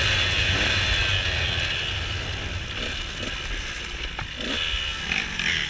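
Dirt bike engine on a race course, throttled back to low, uneven revs with a few short blips, under wind rush on the bike-mounted camera's microphone. A couple of sharp knocks come near the end as the bike goes over rough trail.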